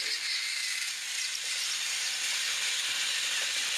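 Battery-powered Trackmaster toy train running along plastic track: a steady whir of the small geared motor and plastic wheels, with a few faint clicks about a quarter-second in.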